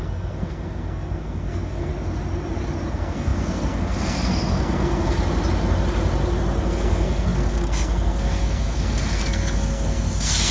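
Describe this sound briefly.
Amtrak California bilevel passenger train pulling into the station.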